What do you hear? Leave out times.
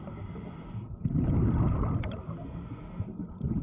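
Scuba diver breathing through a regulator underwater: a hissing inhale.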